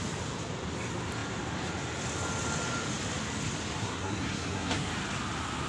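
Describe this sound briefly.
John Deere 5045D tractor's three-cylinder diesel engine running steadily, heard from the operator's seat.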